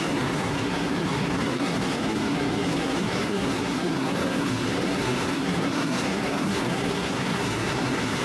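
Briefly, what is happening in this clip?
Freight train of open coal wagons rolling past close by, a steady loud rumble with wheel clatter over the rail joints.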